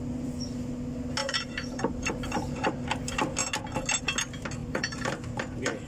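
Irregular metallic clinks and knocks, starting about one and a half seconds in, as a Hino 500 truck's clutch pressure plate and disc are wiggled loose from the flywheel by hand. A steady low hum runs underneath.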